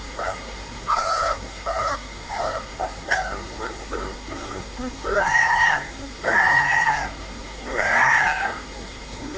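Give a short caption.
Husky puppy howling.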